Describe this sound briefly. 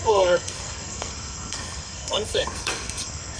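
Pickleball rally: sharp pops of paddles hitting a plastic pickleball and of the ball bouncing on the hard court.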